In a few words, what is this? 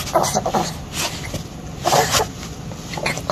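baby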